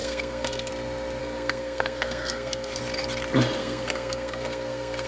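Small clicks and taps of hard plastic model-kit parts being handled as a beam scythe is fitted into a Gundam model's hand, with one soft thump about three and a half seconds in, over a steady faint electrical hum.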